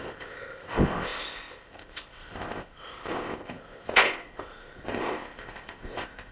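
Someone moving about a small room: rustling and handling noises, a dull thump about a second in, and a sharp click or knock a little past halfway, the loudest sound.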